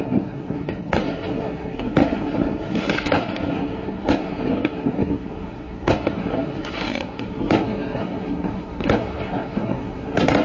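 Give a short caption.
Fireworks going off.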